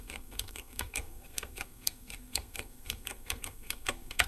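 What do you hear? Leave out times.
Fast typing on a Copam K-450 (LogoStar KU-450) keyboard. Its spring-over-membrane switches, each with an Alps-style click leaf, give a steady, rapid stream of thick keystroke clicks.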